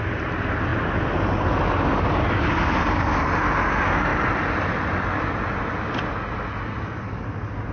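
A passing vehicle: a smooth rush of noise that swells to a peak about two and a half seconds in, then fades away.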